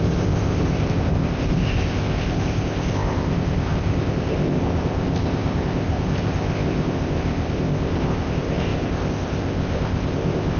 Soundscapes > Indoors
Recorded on September 2nd, 2025, in the Mujo Cafe, Duderstadt Center, on the University of Michigan's North Campus. Recorded on an iPhone 13 mini. Escalators, engineers, workers, walkers, conversationists, yet strangely quiet. Rather disproportionate to the amount of people present in the soundscape.